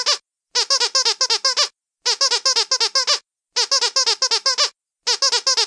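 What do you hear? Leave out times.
Squeaky dog toy being squeezed.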